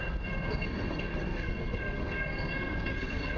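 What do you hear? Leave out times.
Freight train cars, tank cars and covered hoppers, rolling past: a steady rumble of steel wheels on the rails, with steady high-pitched ringing tones over it.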